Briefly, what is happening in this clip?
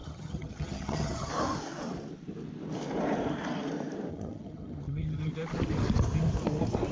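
A plastic kayak being launched from a shingle shore into shallow water: scattered knocks and scrapes against the stones, with water lapping and splashing around the hull.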